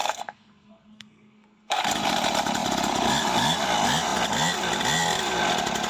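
A 49cc mini dirt bike's small two-stroke engine is started with the pull cord: a short burst as the cord is pulled, then about two seconds in the engine catches and keeps running with a high buzz, its pitch wavering up and down.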